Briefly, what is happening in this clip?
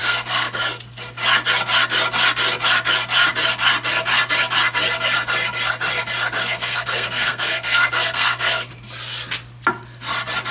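Sandpaper on a stiff wooden sanding block rubbing rapidly back and forth over a carved basswood hull, a steady dry rasping of hand-sanding. There are three short breaks in the strokes.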